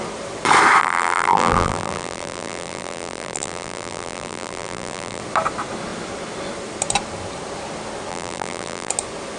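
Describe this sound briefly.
Clicks from a computer's mouse buttons or keys.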